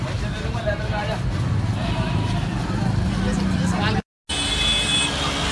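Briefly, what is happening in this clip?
Busy street-market ambience: motor traffic and people talking around the stalls.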